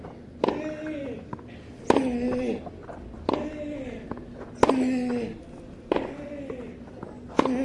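Tennis rally: six racket strikes on the ball at a steady rhythm, one about every second and a half as the players trade groundstrokes. Each strike is followed by a short grunt whose pitch falls away.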